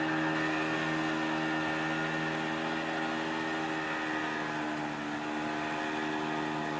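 Outboard motor of a long wooden river boat running steadily under way, over the rush of water and wind. Its pitch and loudness sag slightly near the end.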